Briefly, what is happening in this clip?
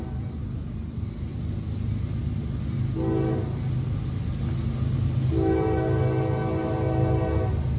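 A CSX freight train's diesel locomotive horn sounding the grade-crossing signal as the train approaches: two long blasts, a short one and a long one.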